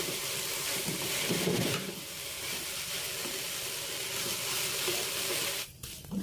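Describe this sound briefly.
Wet, freshly washed black sesame seeds sizzling in a hot stainless steel wok as they are dry-roasted to drive off their moisture, with a wooden spatula stirring them.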